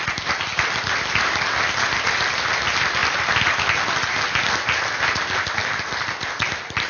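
A conference audience applauding: many hands clapping together in a large hall, holding steady and then tapering off near the end.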